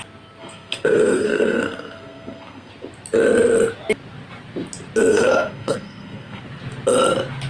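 A woman burping four times, about two seconds apart, the first burp the longest.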